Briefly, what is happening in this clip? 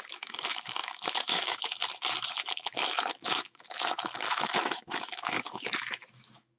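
Foil wrapper of a jumbo baseball card pack crinkling and tearing as it is handled and ripped open.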